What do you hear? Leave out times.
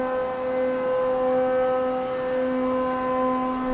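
Several ships' horns blowing long, steady blasts together, their different pitches overlapping in a chord as some notes stop and restart; the traditional salute to a newly launched ship.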